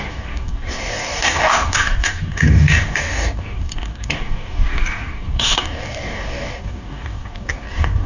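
Crisp, hollow panipuri shells cracked open by hand, and a metal spoon clinking and scraping in a bowl as spicy filling is scooped into a shell. The sound is a scatter of sharp clicks and taps, with a dull thump about two and a half seconds in.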